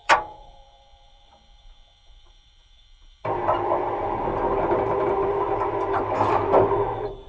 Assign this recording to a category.
Sound effects > Other mechanisms, engines, machines